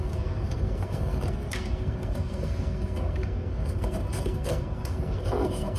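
Hands handling leather oxford shoes and loosening their laces through the eyelets: soft rubbing with a few light clicks, over a steady low hum.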